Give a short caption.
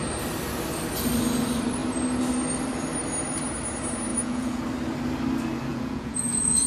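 MBTA transit buses running in a busway, with an engine drone and several short air-brake hisses.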